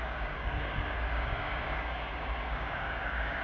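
Airliner engine noise: a steady rushing drone that grows a little stronger in its upper part near the end.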